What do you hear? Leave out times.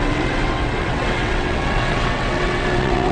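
Chevrolet Corvette C7 Grand Sport's 6.2-litre V8, heard from inside the cabin at track pace.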